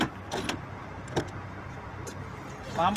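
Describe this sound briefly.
Low conversation between two men, with scattered short clicks and knocks.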